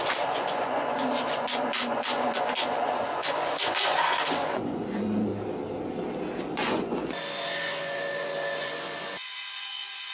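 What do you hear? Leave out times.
Woodworking handling sounds cut together.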